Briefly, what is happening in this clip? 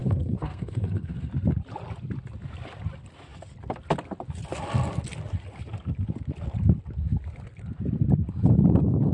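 A wet bag net heavy with shrimp and small fish being handled and pushed down by hand, with irregular rustling, knocks and splashes over a low wind rumble on the microphone.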